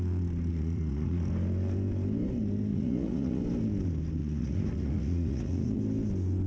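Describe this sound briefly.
Single-cylinder trail bike engine under way on a dirt track.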